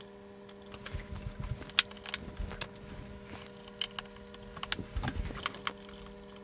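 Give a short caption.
Irregular clicks of a computer keyboard and mouse over a steady electrical hum.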